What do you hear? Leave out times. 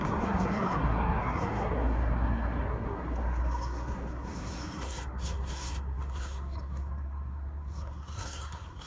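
Mini 1/18-scale RC rock crawler with a brushed 380-size electric motor climbing rock: a faint motor and gear whir under tyres scraping and rubbing on stone.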